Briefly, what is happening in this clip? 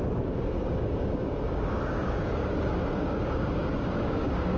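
The 1896 Market Street Railway streetcar No. 578 running along its rails: a steady, loud rumble of wheels on track and its two GE 1000 motors, with occasional sharp clicks.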